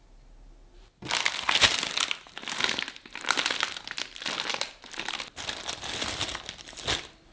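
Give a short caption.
Plastic food packaging crinkling and rustling in bursts as it is handled, with scattered small clicks.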